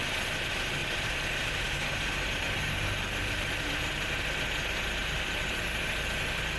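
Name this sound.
truck engine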